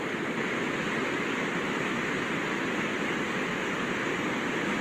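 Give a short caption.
The Spokane River's waterfall, whitewater pouring over rock in a steady, even rush.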